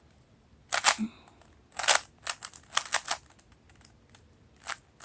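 A 3×3 Rubik's cube being turned quickly by hand: sharp plastic clicks as the layers snap round, in a few short clusters with brief pauses between.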